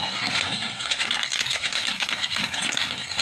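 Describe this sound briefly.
Dense, irregular crackling and clicking from a steaming pot of mixed shellfish boiling over a fire, with a low steady rumble underneath.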